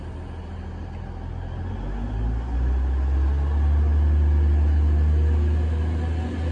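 Diesel engines of a DB class 612 RegioSwinger multiple unit running under load as the train pulls away. A deep, steady drone that grows louder over the first few seconds, then holds.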